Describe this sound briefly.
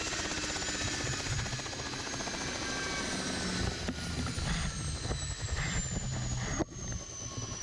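Ultrasport 496 light helicopter running on the ground with its rotor turning.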